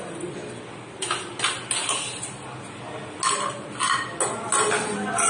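Metal spoon clinking and scraping against stainless steel bowls as salt is spooned into a bowl of grated cabbage: a series of irregular light clinks, with a pause in the middle.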